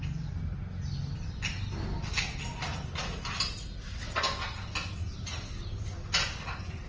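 Steel gate latch and bolt being worked by hand: a series of irregular sharp metallic clicks and clanks, the loudest about two-thirds of the way in, over a steady low rumble.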